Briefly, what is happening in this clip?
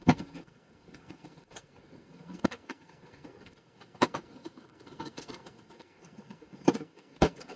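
Sharp plastic clicks and snaps, many in quick runs, as a Dell Latitude 5490 laptop's battery is seated and its plastic rear cover is pressed back into its clips.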